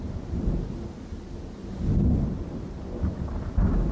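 Rain with thunder rumbling, a low roll swelling about two seconds in and another near the end.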